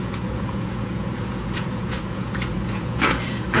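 A tarot deck being shuffled by hand: faint, irregular soft clicks of cards sliding over one another, over a steady low hum.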